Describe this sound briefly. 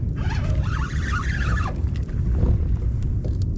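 Steady wind rumbling on the microphone.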